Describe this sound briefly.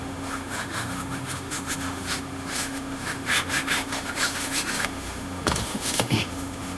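Glue stick rubbed across the back of a small paper square in short, faint scratchy strokes, with the paper rustling as it is handled.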